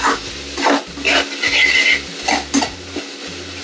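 A metal spoon stirring and scraping a thick tomato-onion masala around a metal kadai in irregular strokes, over a light sizzle of frying. One stroke about two seconds in scrapes with a short high squeal. The masala is being fried until the oil separates.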